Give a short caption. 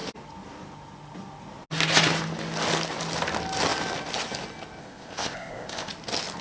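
Irregular rustling and rubbing noises in short bursts.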